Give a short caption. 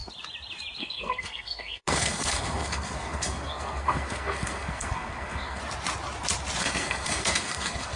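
Dogs and a walker pushing through leafy woodland undergrowth: rustling of leaves and stems with sharp snaps and crackles.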